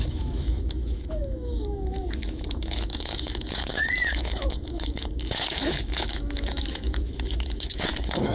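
A foil-wrapped football card pack being torn open by hand. From about two and a half seconds in, the wrapper crinkles and crackles in a run of quick rustles.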